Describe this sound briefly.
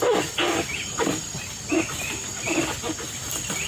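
Palm fronds and undergrowth rustling and crackling in irregular bouts, a few louder snaps and crashes among them, as an oil palm harvester pulls at the fronds with a long-pole sickle (egrek). A faint steady high whine runs underneath.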